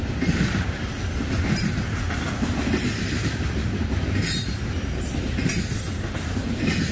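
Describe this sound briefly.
Freight train cars rolling past loud and steady, a low rumble with a running string of clacks as the steel wheels cross rail joints, and now and then a faint wheel squeal.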